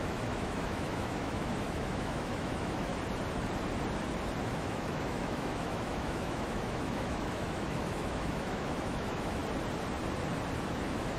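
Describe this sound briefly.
Steady rushing water, an even hiss and roar that does not change at all.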